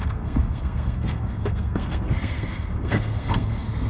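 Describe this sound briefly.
Pliers clicking and scraping on a spring hose clamp as it is worked along the lower radiator hose.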